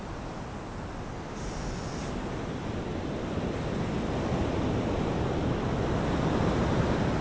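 Sea waves washing onto the shore, with wind on the microphone; the surf swells gradually louder.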